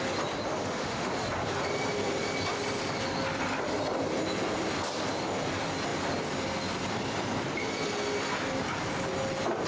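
Sawmill production-line machinery running: chain conveyors, rollers and saws make a steady, loud mechanical clatter with a few faint steady whines threaded through it.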